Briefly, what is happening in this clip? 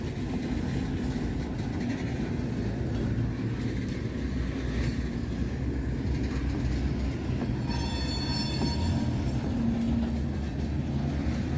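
Loaded freight gondola cars rolling past on steel wheels: a steady low rumble of wheels on rail, slowly getting louder.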